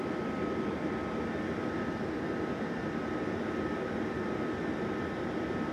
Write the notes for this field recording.
huge antenna station in the Rauenstein forest, near Stadt Wehlen, sound of ventilation and other humming, (Sony PCM D50, Primo EM172)